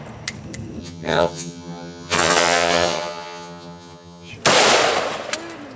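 Two loud rifle shots about two and a half seconds apart from an M1A1 carbine and an M1 Garand fired side by side, each fading out over about a second, with a few faint clicks between them.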